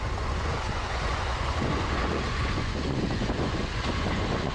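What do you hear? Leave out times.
Honda Africa Twin 1100's parallel-twin engine running steadily as the motorcycle rides over a rough dirt track, with wind noise on the microphone.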